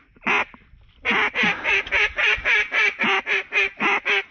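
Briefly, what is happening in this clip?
Duck calls blown by hunters: repeated runs of loud quacks.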